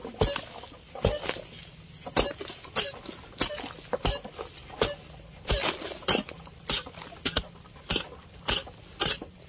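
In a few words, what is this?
digging tool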